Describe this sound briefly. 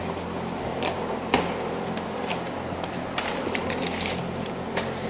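Cardboard box being opened by hand: scattered sharp clicks, scrapes and rustles of the cardboard flaps and packing paper.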